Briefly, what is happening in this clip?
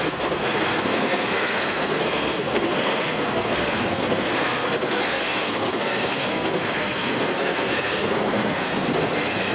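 Norfolk Southern intermodal freight train's container and trailer flatcars rolling past close by: a loud, steady rush of wheels on rail that does not let up.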